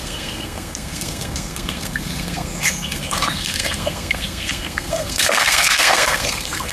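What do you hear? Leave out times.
Stream water splashing and sloshing in several loud bursts as a person wades and moves about in it, with quieter stretches between.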